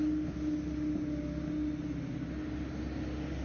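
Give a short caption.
Hydraulic excavator's diesel engine running steadily while digging.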